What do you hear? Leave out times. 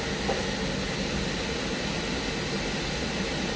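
Steady rushing roar of an automatic car wash's drying blowers, heard from inside a waiting car.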